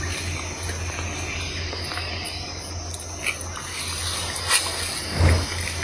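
Insects chirping steadily, with a few short clicks and a low thump about five and a half seconds in.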